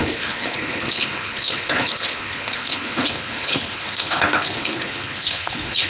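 A knife cutting through a bunch of fresh herbs held in the hand over a pot, making short crisp clicks and snips at an irregular pace, about two a second.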